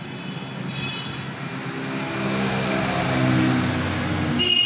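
A motor engine droning and growing steadily louder, with a sharper high whine coming in near the end.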